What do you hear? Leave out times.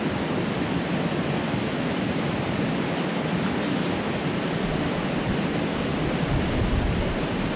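Steady rushing outdoor background noise, even and without distinct events.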